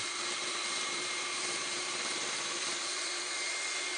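Electric hand mixer running steadily at a constant speed, its twin beaters whisking cake batter, a steady motor whine.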